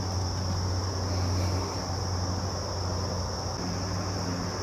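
Insects calling in a steady high-pitched drone, over a low steady hum.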